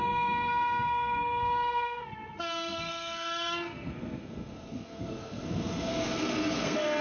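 Horn of an Indian Railways WAG-9HC electric locomotive: one long note of about three seconds, then a shorter, lower note. The horn sounds again as the locomotive and its tank wagons draw near, over the rising rumble and clatter of the train, and its pitch falls as the engine passes.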